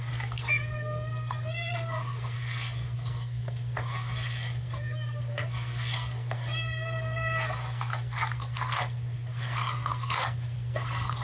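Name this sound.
cat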